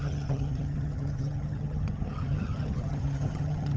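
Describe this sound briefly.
Outboard motor running steadily with a low hum, under wind and water noise on the boat.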